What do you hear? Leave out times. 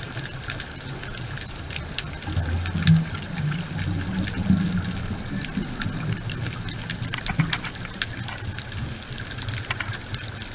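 Underwater sound.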